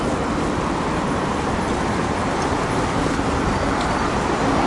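Steady noise of road traffic from cars passing on a busy city avenue.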